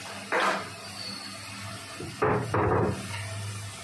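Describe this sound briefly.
Metal spatula scraping and knocking against a metal kadai while stirring a thick masala.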